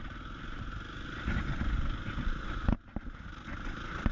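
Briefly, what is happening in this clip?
Dirt bike engine running under load on a rough trail, the throttle opening and closing so the engine note rises and falls, with rattles and scrapes from the bike over the bumps.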